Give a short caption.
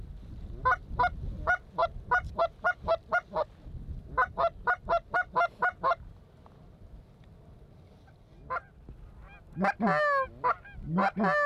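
Canada goose honks and clucks.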